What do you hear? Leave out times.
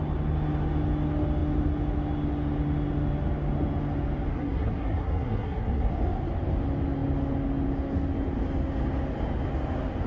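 Running noise heard inside an E231-1000 series electric train car: a steady rumble of wheels on rail, with the whine of its Hitachi IGBT-VVVF inverter and traction motors, several faint tones that slowly step down in pitch as the train slows.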